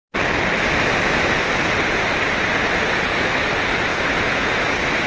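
Steady hiss of background noise from an open microphone line, with no speech. It cuts out completely for a moment shortly after the start, then carries on.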